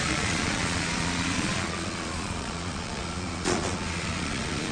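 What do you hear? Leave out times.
A truck engine idling steadily.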